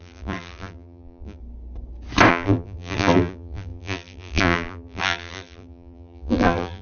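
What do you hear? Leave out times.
Kitchen knife chopping an apple into pieces on a plastic cutting board.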